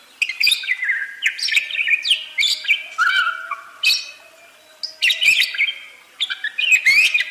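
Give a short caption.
Budgerigars chattering and warbling: a continuous run of rapid chirps, clicks and squeaky notes.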